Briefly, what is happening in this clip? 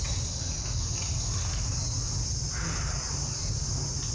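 Outdoor ambience of a steady, high insect drone, with a few short, falling chirps and two rapid stuttering call series, over a low rumble.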